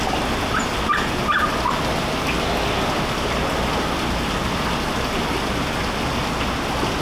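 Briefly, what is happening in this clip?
Steady outdoor hiss.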